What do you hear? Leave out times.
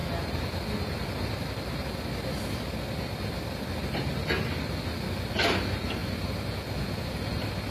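A tractor engine heard from a distance.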